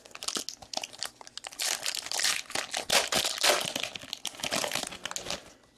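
Trading cards rustling and sliding against one another as a stack is flipped through by hand, a run of quick swishes and rubs that stops about five and a half seconds in.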